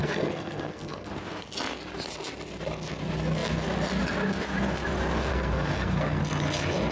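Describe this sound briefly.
Close-up chewing and crunching of raw vegetables and raw fish, with scattered sharp crunches.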